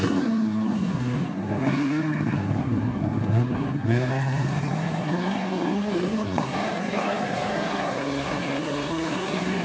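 Off-road vehicle's engine revving under load, its pitch climbing and dropping in repeated surges, then holding steadier in the last few seconds.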